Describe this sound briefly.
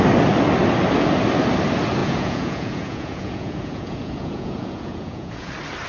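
Wind and sea rushing past the deck of a moving tour boat, with wind buffeting the microphone.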